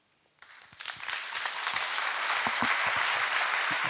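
Audience applauding, starting about a second in after a short silence and then holding steady as a patter of many hand claps.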